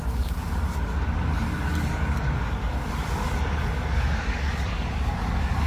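Steady low rumble of a car engine idling, heard from inside the car's cabin.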